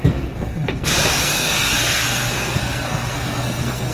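Compressed air hissing out of a stopped subway train's pneumatic system. The hiss comes on suddenly about a second in and slowly eases off, over the train's steady low hum. Two knocks come just before it, the second the loudest sound here.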